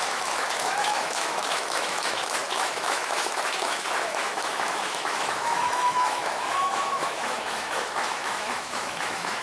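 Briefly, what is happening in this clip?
Audience applauding, with a few cheers rising above the clapping.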